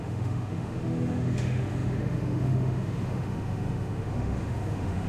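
Steady low mechanical hum of a running machine, even throughout.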